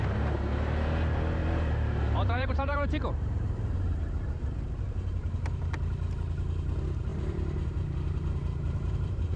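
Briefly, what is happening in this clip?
ATV engine running while under way on a rough trail, its pitch rising and falling with the throttle.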